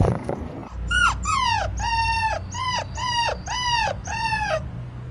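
A puppy whining in a series of about eight short, high calls, roughly two a second, each dropping in pitch at its end. A brief thump and rustle comes at the very start.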